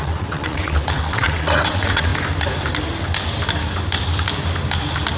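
Irregular light clicks and taps of table tennis balls in a playing hall, over a steady low hum.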